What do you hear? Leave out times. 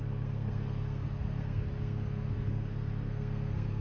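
Kubota loader's engine running steadily while the loader arms are worked on the hydraulics, its note shifting a few times under load.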